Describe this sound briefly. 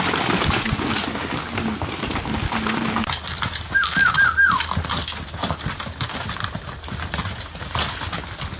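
Hooves of a string of pack mules clip-clopping and scraping irregularly on a rocky trail, busiest through the first two-thirds. Near the two-thirds mark there is a brief run of four quick, high, falling chirps.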